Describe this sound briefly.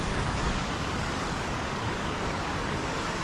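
Ocean surf washing over a low rock shelf.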